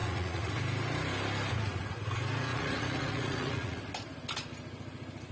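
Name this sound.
motorcycle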